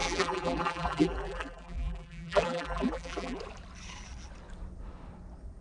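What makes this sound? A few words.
water splash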